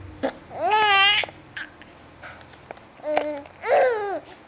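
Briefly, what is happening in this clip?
Baby laughing in repeated bursts of high-pitched, pulsing giggles, with babbling and short pauses in between.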